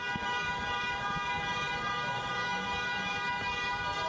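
A vehicle horn held on one steady, multi-note tone for about four seconds, fading out just after it ends, over street traffic noise.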